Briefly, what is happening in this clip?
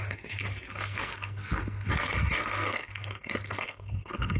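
Cardboard box of slate pencils being handled and tipped, rustling and scraping, with light clicks as the pencils slide out onto a stone floor.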